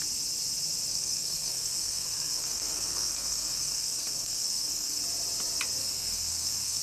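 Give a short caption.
Steady, high-pitched chorus of insects buzzing without a break.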